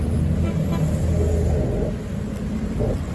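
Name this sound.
siren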